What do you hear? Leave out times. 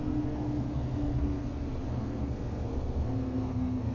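Ride noise inside a moving electric tram: a steady low rumble with a faint whine that drifts slightly in pitch.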